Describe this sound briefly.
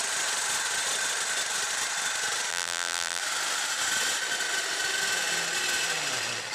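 A power tool's motor running at high speed with a loud, hissing whine.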